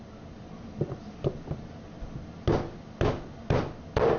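Meat cleaver chopping chicken on a wooden chopping block: a few light taps, then four heavy blows about half a second apart.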